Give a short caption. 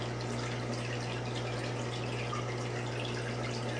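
Saltwater aquarium's water circulation: a steady trickle and drip of water with a constant low hum underneath.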